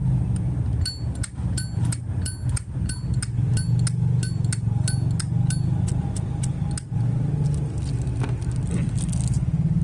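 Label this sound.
lighter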